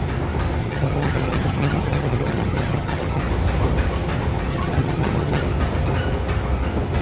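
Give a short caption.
Running sound inside a JR 415 series 500 subseries electric motor car (MoHa 415-520) at steady speed: a continuous rumble with a steady hum of several tones, and wheels clicking over rail joints.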